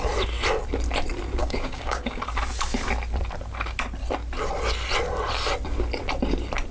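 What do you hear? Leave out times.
Close-miked slurping of saucy instant noodles and wet chewing.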